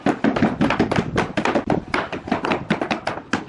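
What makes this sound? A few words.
hammer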